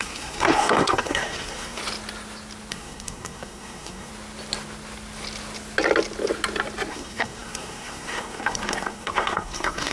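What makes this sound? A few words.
footsteps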